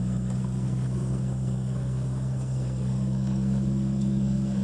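Steady low drone of a vehicle driving, heard from inside the cab: an even engine and road hum made of two steady low tones over a low rumble.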